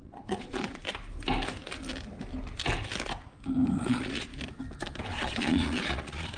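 Handling noises: irregular clicks, taps and rustling as wiring and tools are worked by hand.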